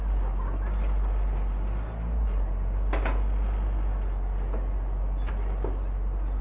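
Steady low rumble of street traffic with an engine running close by, with a few sharp clicks, the loudest about two and a half seconds in.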